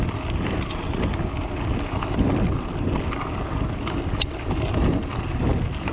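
Wind buffeting the microphone over the low rumble of a vehicle driving over rough ground, with a few sharp clicks, about half a second in and again halfway through.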